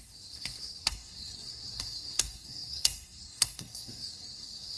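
Machete blade chopping and shaving a small piece of wood against a log, about eight sharp knocks at uneven intervals. Under the knocks runs a steady high chirring chorus of night insects.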